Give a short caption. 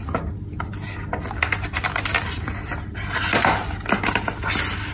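A cardboard phone-case box being handled and opened by hand: card and tissue paper scraping, rustling and crinkling.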